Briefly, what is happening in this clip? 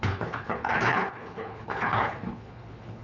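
Knocks and scuffs of cardboard and packed equipment being handled inside an open cardboard shipping box.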